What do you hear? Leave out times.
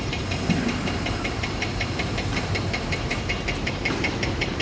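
Construction-site machinery: a steady low rumble of heavy engines with a fast, even rattle that comes and goes.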